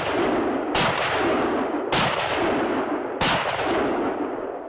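Rifle fired rapidly, four shots roughly a second apart, each trailing a long rolling echo that dies away over the last couple of seconds. A faint click follows near the end.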